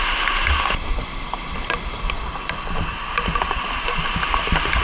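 Water splashing and sloshing, with a few scattered light knocks and clicks.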